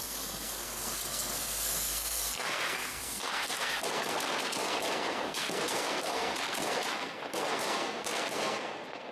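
Firework compound of Weco flashbang firecrackers and two Lesli single-shot aerial shells, set off together by red visco fuse. The burning fuse gives a steady hiss for about three seconds, then the flashbangs and shells go off in a rapid string of sharp bangs, with one more loud bang near the end.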